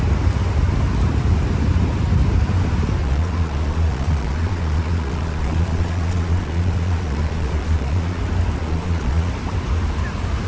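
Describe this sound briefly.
Wind buffeting the microphone.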